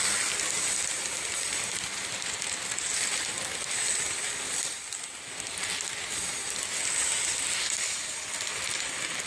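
HO scale model freight cars rolling past on metal track: a steady rolling hiss from the small wheels, scattered with many small clicks, under a steady high whine. It eases briefly about five seconds in.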